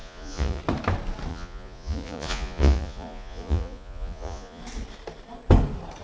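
Irregular knocks and thumps, the loudest about two and a half seconds in and again near the end, with faint voices.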